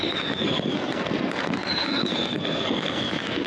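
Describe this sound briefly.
Many fireworks and firecrackers going off at once, a dense unbroken stream of overlapping bangs and pops.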